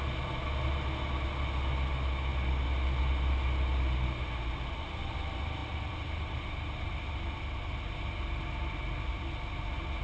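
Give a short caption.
Cessna 182's piston engine and propeller droning steadily, heard inside the cockpit with a constant rush of airflow.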